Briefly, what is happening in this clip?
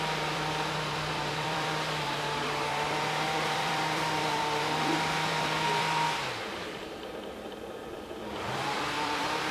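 A motor-driven machine running with a steady hum.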